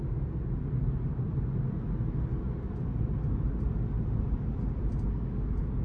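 Car engine and tyre noise heard from inside the cabin while driving at a steady speed: an even, steady low rumble.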